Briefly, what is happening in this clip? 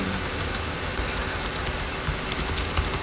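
Typing on a laptop keyboard: quick, irregular key clicks, faint over a low steady room hum.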